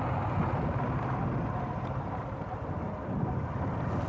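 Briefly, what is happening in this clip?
A motor vehicle's engine running steadily while under way, mixed with wind and tyre noise on an unpaved dirt road.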